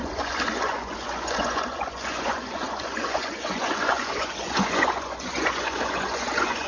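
Small waves lapping on a sandy lake shore, a soft, steady wash of water.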